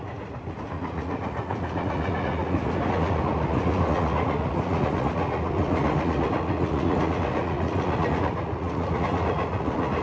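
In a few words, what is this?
passenger train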